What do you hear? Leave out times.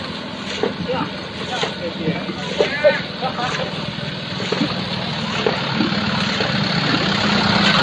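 Traffic passing on a wet road, with indistinct voices.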